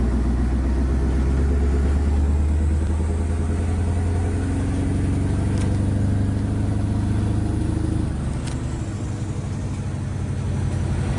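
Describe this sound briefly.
Scania 164 truck's V8 diesel engine running while driving, heard from the cab.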